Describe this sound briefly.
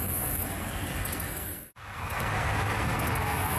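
Low rumbling wind noise buffeting a handheld microphone outdoors.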